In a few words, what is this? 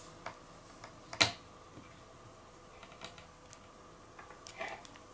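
plastic building toy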